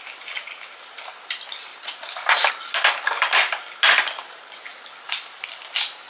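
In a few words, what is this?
shrimp shell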